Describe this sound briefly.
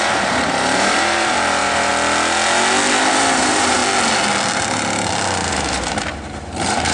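Gasser-style drag coupe's engine running loud and revving hard, its pitch climbing and falling.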